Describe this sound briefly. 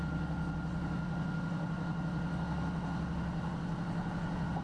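A Class 156 Sprinter diesel multiple unit heard from inside the carriage while under way. Its underfloor Cummins diesel engine runs steadily with a low throb, and a high whine slowly rises in pitch over the rumble of the wheels on the track.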